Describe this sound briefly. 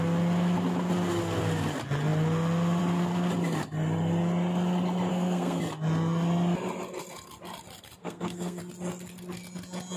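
Electric juicer motor running at high speed, its pitch dipping and recovering again and again as carrots are pressed down the feed chute into the cutter.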